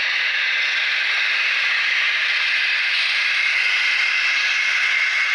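HO-scale KATO KiHa 82 diesel railcar model running, heard as a steady even hiss with little low end and no distinct engine beat, from its sound-decoder running sound through small on-board speakers mixed with wheel noise.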